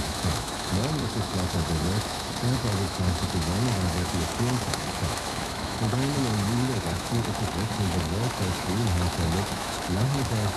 koeln, garage, rain - Köln, garage, rain
Heavy rain on the roof of car garage, inside radio playing.
recorded july 3rd, 2008.
project: "hasenbrot - a private sound diary"